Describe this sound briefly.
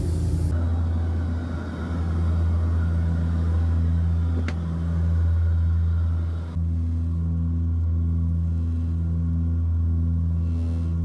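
Steady low drone of the Antonov An-24's twin turboprop engines heard inside the cabin.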